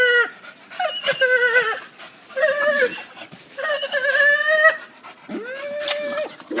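Staffordshire bull terrier whining in about six drawn-out, high cries in a row, each under a second long, excited while playing at a hanging rope toy.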